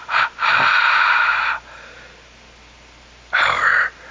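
A man making loud, exaggerated breathy gasps and huffs: a quick run of sharp gasps, then a drawn-out breathy rasp. After a pause of near silence, a few more sharp gasps come near the end.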